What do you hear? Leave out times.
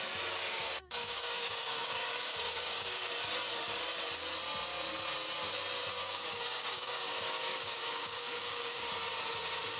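Belt file running steadily as it grinds down a weld seam on a metal car body panel.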